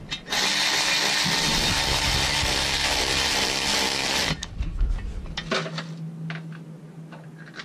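Milwaukee power tool driving a bolt that joins an engine block to a transmission, running continuously for about four seconds and then stopping suddenly.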